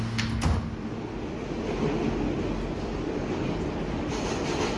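R160 subway car running on the rails, heard from inside the car: a steady rumble of wheels on track, with two sharp clicks about half a second in, a low hum that stops just after, and louder clatter about four seconds in.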